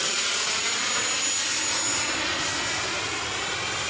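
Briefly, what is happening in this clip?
A turbine-powered Vario scale Lama RC helicopter in flight: a steady jet-turbine whine and rotor noise, its tone swirling and sweeping as the helicopter moves about.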